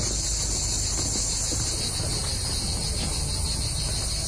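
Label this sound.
insects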